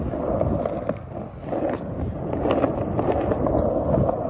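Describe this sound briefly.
Skateboard wheels rolling along a concrete sidewalk, a continuous gritty rumble broken by sharp clicks here and there.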